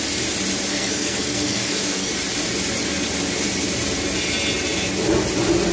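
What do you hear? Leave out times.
Marlin steaks frying in a stainless steel pan, a steady sizzle over a low hum.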